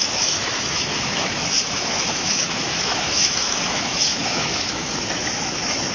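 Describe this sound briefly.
Muddy floodwater rushing across a road and over a bank in a strong current: a steady, unbroken rush of water.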